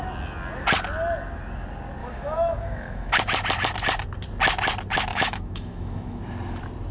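Airsoft guns firing: a single sharp shot about half a second in, then two quick strings of shots, about seven and then five in rapid succession, and one more near the end.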